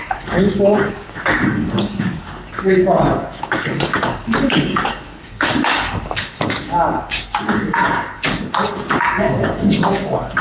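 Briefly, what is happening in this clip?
Table tennis ball clicking off the bats and the table top during a rally, in a quick, uneven run of sharp clicks, with people talking underneath.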